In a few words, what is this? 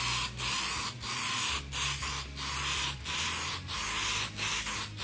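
spray can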